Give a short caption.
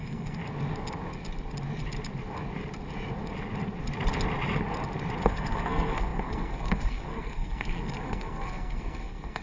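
Mountain bike riding a dirt singletrack: tyre noise on the trail with the bike rattling and clicking over bumps, over a steady low rumble of wind on the camera.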